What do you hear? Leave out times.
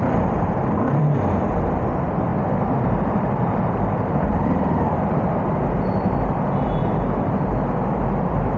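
Kawasaki KLE 250 single-cylinder motorcycle engine running steadily on the move, under a loud continuous wash of wind and road noise.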